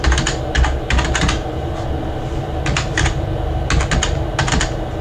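Computer keyboard typing in short runs of quick keystrokes, with a pause of over a second midway.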